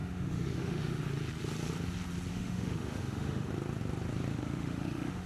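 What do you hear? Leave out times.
Dirt bike engine running hard, its pitch stepping up and down, as the bike is ridden through shallow river water with spray splashing from the wheels.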